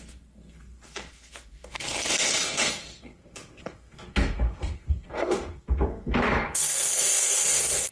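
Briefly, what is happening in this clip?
Kitchen cupboard doors and items being handled: a series of knocks and clatters.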